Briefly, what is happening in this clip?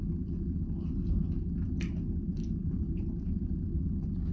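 A person chewing and crunching fried food, with small irregular mouth and utensil clicks, over a steady low hum in the room.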